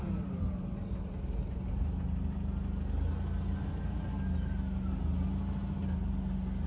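Forklift engine running steadily as it carries a stack of wooden pallets onto a flatbed trailer, with a faint whine that rises and falls. A single sharp knock near the end.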